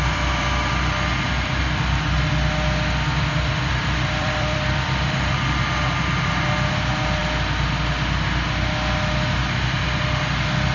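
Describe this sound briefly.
Boat straddle carrier's engine running under load as it drives.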